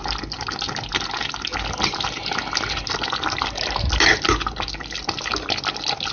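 Thick curry gravy bubbling softly in a stainless steel pan, a steady patter of small pops. About four seconds in there is a brief louder sound of a spoon against the pan.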